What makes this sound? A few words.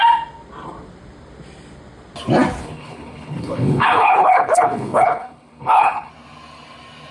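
dog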